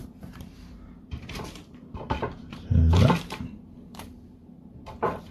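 Handling noise from card and plastic packaging: scattered rustles and light taps, with one louder dull knock about two and a half seconds in.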